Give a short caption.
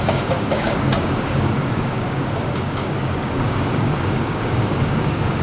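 Scattered clinks and knocks of plates, utensils and metal containers on a stainless-steel counter, in short clusters, over the steady hum of a kitchen extractor.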